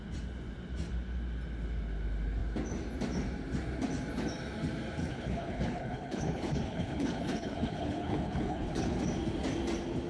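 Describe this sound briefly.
JR East electric commuter train pulling out of a station, its traction motors whining up in pitch as it accelerates. Its wheels clack over rail joints more and more often as it speeds past.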